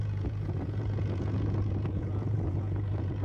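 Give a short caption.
A motorboat engine runs steadily with a low, constant hum, and wind buffets the microphone.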